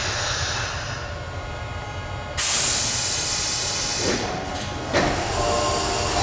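Osaka Subway 70 series train standing at the platform, hissing compressed air: a loud sudden hiss starts a little under two and a half seconds in and lasts a second or two, and another starts about four and a half seconds in.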